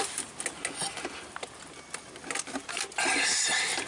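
Light metallic clicks and taps as hands work the metal battery hold-down bracket and terminal clamp on a Smart car battery, then a louder scraping rattle for most of a second about three seconds in as the bracket is shifted against the battery.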